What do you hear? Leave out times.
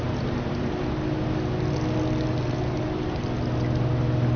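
Water running along a narrow concrete drainage channel, under a steady low mechanical hum that fades in and out, with a couple of brief clicks.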